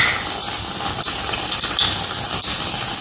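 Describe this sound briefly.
Pumpkin fritters deep-frying in hot peanut oil: irregular crackling pops and spits over a faint sizzle.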